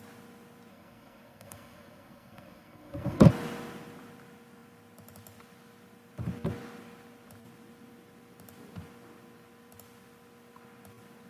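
Light computer mouse and keyboard clicks at the desk over a steady hum, with one loud thump about three seconds in and a quicker double knock about three seconds later.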